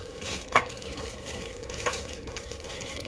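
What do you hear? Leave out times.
Metal parts and tools clinking and knocking in a workshop over a steady faint hum.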